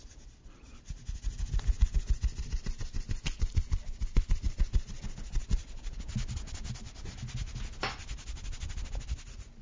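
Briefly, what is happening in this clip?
Hands rubbing together close to a microphone.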